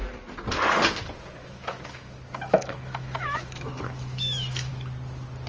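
A door being opened, then a house cat meowing a few short times, over a steady low hum.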